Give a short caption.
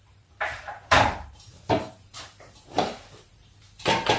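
Kitchen things handled on a counter.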